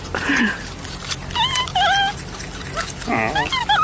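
An animal giving several short, high calls with a wavering pitch, a few in quick succession and more near the end.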